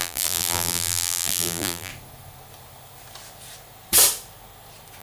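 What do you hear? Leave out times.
Pneumatic blow moulding machine for 500 ml bottles running through its cycle.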